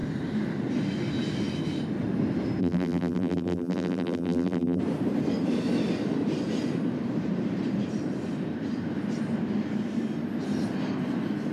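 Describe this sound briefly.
BNSF intermodal freight train rolling past: a steady low rumble of steel wheels on rail, with brief high wheel squeals now and then.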